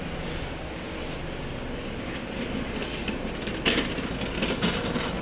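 A steady low mechanical hum with a few faint level tones. About three and a half seconds in, a run of sharp clicks and rattles begins as a hand-pushed delivery cart rolls past on the sidewalk.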